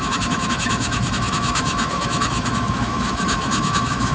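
Colored pencil scratching faintly on paper in rapid, short back-and-forth shading strokes, many a second.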